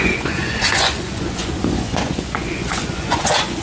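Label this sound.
pool balls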